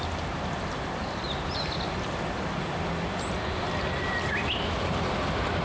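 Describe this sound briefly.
Distant 413/475-series electric multiple-unit train approaching on the line, a low rumble that grows steadily louder as it nears.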